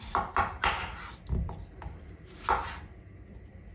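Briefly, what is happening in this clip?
Chef's knife cutting peeled raw potatoes into wedges on a wooden cutting board.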